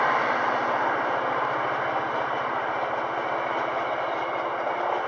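KiwiRail Northern Explorer passenger carriages rolling past close by: a steady rumble of wheels on the rails that eases off slightly.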